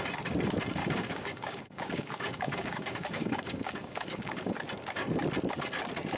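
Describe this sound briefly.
A horse-drawn cart rolling along a paved road: a continuous rattle and rumble from the cart, with the horse's hoofbeats on the tarmac.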